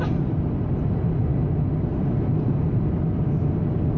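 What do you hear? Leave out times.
Airbus A350 cabin noise in flight: the steady, deep drone of its Rolls-Royce Trent XWB turbofans and the airflow, heard from inside the cabin at a window seat.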